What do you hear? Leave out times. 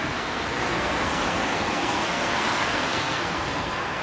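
Wind buffeting the microphone over a steady rushing noise.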